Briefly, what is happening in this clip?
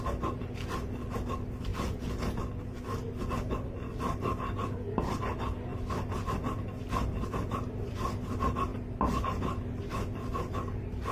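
Salt, chillies and spices ground on a flat stone slab with a stone roller (sil-batta): rhythmic gritty stone-on-stone rubbing strokes.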